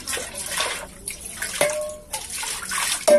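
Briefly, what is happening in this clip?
Water poured from a plastic mug splashing into and over a stainless steel bowl into a basin of water, with four sharp metallic clinks of the steel bowl, each ringing briefly.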